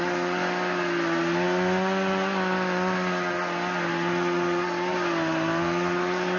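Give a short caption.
Stihl two-stroke chainsaw running at high revs while carving into wood.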